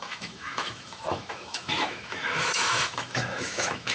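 Close-up eating sounds: chewing and small clicks of chopsticks and a spoon against ceramic bowls, with one louder, longer noisy sound just under two and a half seconds in.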